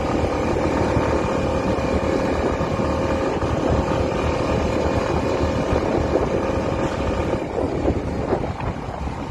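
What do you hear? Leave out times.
Small off-road vehicle engine running steadily under way, a constant drone with a held tone, with wind buffeting the microphone.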